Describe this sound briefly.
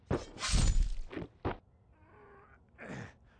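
Staged sword-fight hits and swishes: a run of separate sharp strikes and falling whooshes.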